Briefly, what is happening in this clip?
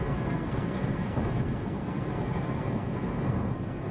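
Steady road noise inside a car cruising at highway speed: even tyre noise on the pavement with a low, steady engine and drivetrain hum.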